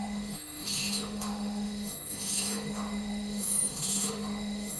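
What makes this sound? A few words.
drilling machine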